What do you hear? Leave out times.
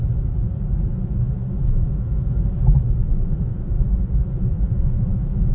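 Steady low rumble of a car cruising at speed, heard from inside the cabin: mainly tyre and road noise with the engine beneath it.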